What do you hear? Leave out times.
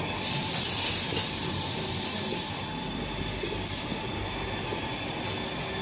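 Kitchen towel and toilet paper production line running, a steady mechanical rumble.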